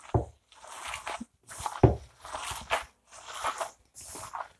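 Gloved hands mixing and squeezing grated raw potato dough, bound with egg, in a bowl: a rhythmic run of short squishing strokes about two a second, two of them with a duller thud.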